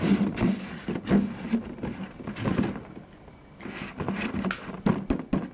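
Handling noise from a clear plastic container being moved and touched by hand: a run of knocks, taps and rustling scrapes, with a quick series of sharp clicks in the second half.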